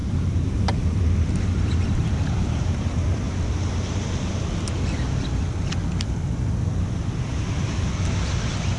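Wind buffeting an action camera's microphone, a steady low rumble, with water lapping around a kayak. A few light clicks come through, the loudest about half a second in and several more in the middle.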